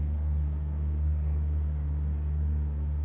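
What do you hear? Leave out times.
Shanty boat's motor running steadily under way, heard from inside the cabin as a loud, even low drone.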